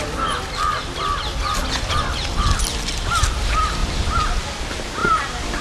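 Crows cawing over and over, a steady run of harsh caws at about two a second.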